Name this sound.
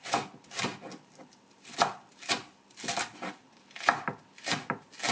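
knife chopping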